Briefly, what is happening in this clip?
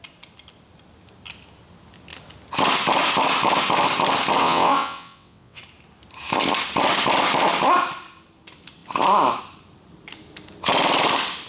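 Air impact wrench hammering loose the ring gear bolts on a differential carrier.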